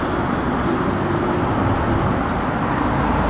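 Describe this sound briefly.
City street traffic: cars passing, a steady hum of road noise.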